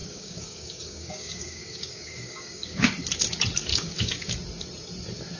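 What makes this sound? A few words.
water tap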